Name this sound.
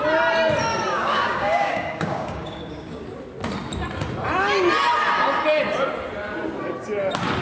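volleyball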